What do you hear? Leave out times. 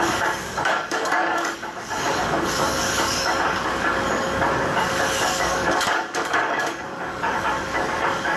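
Mechanical power press with a large flywheel running steadily, with metal clanks as metal channel stock is fed in and cut.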